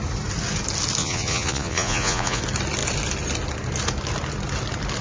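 Pot of beef sour soup simmering with a steady fine crackle and bubbling, and a wooden spoon stirring through the vegetables near the end.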